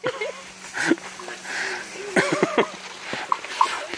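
A baby elephant snuffling, with soft breathy puffs as it lies with its trunk in loose dirt, mixed with a person's voice making short sounds without words.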